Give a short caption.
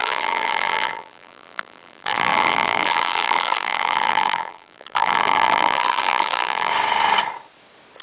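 Magma Star lubrisizer driven by an electric half-horsepower motor, running one full revolution per button press.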